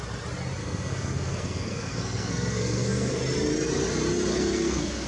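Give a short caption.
Road traffic: a steady low rumble with a motor vehicle passing.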